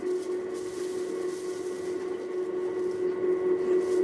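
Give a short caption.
Uijeongbu light rail train running along its guideway, heard from inside the car: steady rolling noise with a steady mid-pitched whine.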